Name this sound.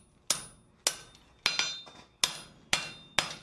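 hammer on anvil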